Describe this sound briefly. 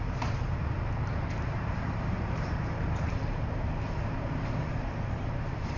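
A large motor running steadily: a low drone with a faint constant high whine over it.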